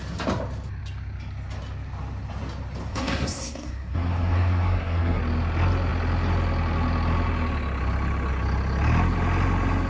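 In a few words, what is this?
backhoe loader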